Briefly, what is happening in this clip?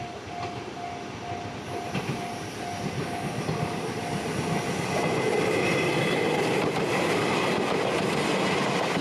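Japanese railway crossing alarm ringing its rapid repeating bell tone.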